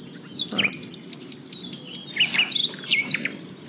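Small birds chirping: quick high chirps and falling whistles, with a rapid run of short repeated notes about a second in, over a faint background hiss.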